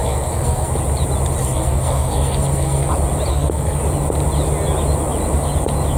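Steady low rumble of outdoor background noise with faint scattered chirps, and four short sharp clicks in the second half.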